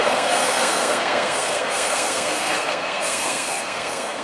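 TTC T-1 subway train rolling past on surface track, its wheels and running gear making a steady rumbling noise that fades as the last car goes by. A high hiss comes and goes over it.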